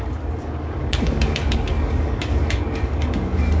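Metal spoon scraping and tapping against a plastic tray while thick burfi mixture is spread and pressed flat: a run of sharp clicks from about a second in, over a low steady hum.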